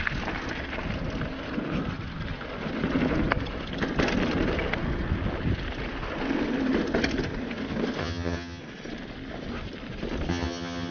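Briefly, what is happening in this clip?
Mountain bike descending a flow trail: tyres rolling over the dirt with a steady stream of small clicks and rattles from the bike, and a rumble that swells and fades several times.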